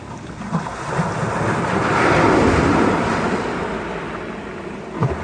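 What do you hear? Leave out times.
Small waves breaking and washing up a pebble beach.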